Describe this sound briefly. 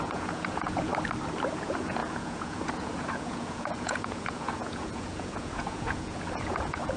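Sea water lapping gently against concrete breakwater blocks, a steady low wash, with scattered light clicks and taps from gear being handled.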